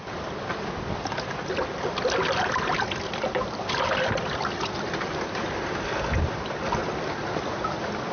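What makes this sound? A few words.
water splashing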